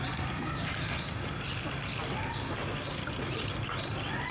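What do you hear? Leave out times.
A small bird calling over and over.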